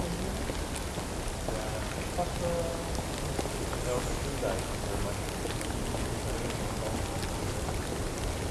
(description in English below)
Op de scooters na is dit een heel rustig hofje, de scooters gebruiken deze plek als sluiproute. Veel mensen vinden het geluid van de scooters storend, wellicht vanwege de associatie met het soms roekeloze rijgedrag in Amsterdam.
Beside the scooters that pass by, this is a very quiet courtyard, the scooters use this street to squeeze the way. Many people find the sound of scooters disturbing, perhaps because of its association with the sometimes reckless driving in Amsterdam.